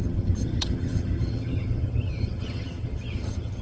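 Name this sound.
bird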